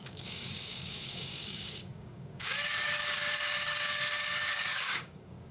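Electric RC landing-gear system cycling down: a click, then the gear-door mechanism whirring for about a second and a half, and after a short pause the electric retracts whirring louder with a steady whine for about two and a half seconds as the wheels swing down.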